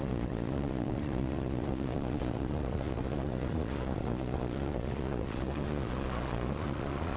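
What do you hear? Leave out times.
Harley-Davidson V-twin engine running at a steady highway cruise, a constant low drone. Wind rushes over the microphone throughout.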